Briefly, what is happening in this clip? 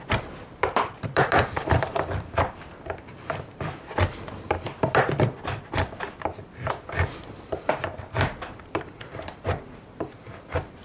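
Carving knife slicing shavings from a raw birch kuksa.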